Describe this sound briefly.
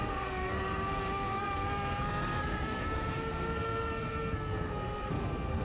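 Mini sprint race car engine at racing speed, heard up close on board over a steady rushing noise.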